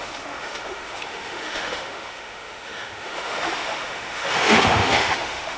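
Flowing river water and splashing from a film soundtrack as people wade through a river, with a louder rush of splashing about four seconds in.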